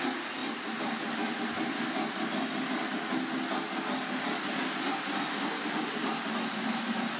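O-gauge model freight train running past on three-rail track: a steady rumble of wheels and motors as a diesel locomotive goes by, followed by freight cars.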